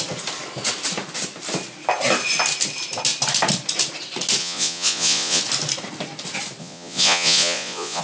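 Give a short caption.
A Yorkie puppy and a bichon moving about the floor: quick, irregular clicks and taps of claws and paws.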